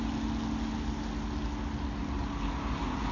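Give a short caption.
Secomak CS8 siren sounding a steady, low chord of several tones whose pitch sags very slowly.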